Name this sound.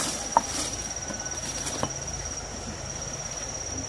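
insect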